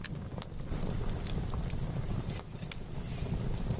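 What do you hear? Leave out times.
Wood campfire of a burning hollow log crackling, with frequent sharp, irregular pops over a low steady rumble.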